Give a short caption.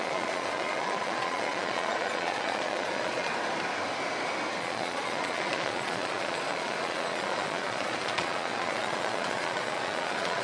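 OO gauge model InterCity 125 (HST) train running steadily past on the layout: an even rumble of model wheels on track with a faint motor hum.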